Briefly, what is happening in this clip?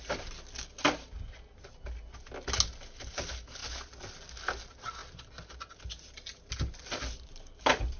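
Hands tearing and crinkling the plastic shrink wrap off a wooden trading-card box, with the wooden box and lid knocking and clicking as they are handled.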